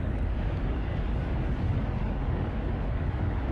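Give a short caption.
BNSF double-stack intermodal freight cars rolling steadily past: a loud, continuous rumble of steel wheels on rail.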